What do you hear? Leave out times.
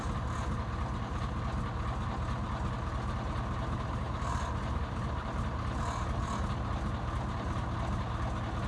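Diesel engine of a MAN KAT 1A1 6x6 truck running steadily.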